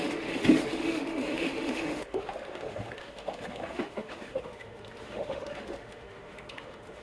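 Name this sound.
running water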